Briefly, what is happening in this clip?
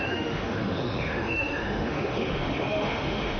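Steady rush of a shallow stream, with a songbird singing over it in short high chirps.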